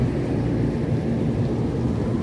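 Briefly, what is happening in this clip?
Package-type air-conditioning unit running, its condenser fans and compressor making a steady mechanical drone with a low held hum.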